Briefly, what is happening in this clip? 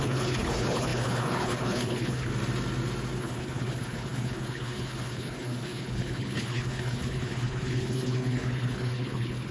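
Riding lawn mower engine running steadily as the mower drives over and mulches dry leaves.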